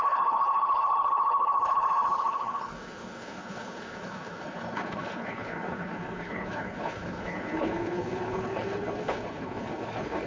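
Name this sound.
station bell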